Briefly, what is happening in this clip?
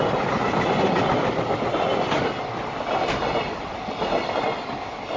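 A long freight train of container flatcars passing close by, its wheels beating out a continuous clickety-clack over the rail joints.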